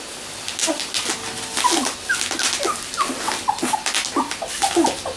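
Two-week-old miniature labradoodle puppies squeaking and whimpering in many short high calls while they jostle to nurse, with crinkling of the plastic sheet under them.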